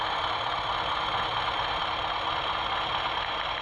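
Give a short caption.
Sound-fitted model Class 20 diesel locomotive running.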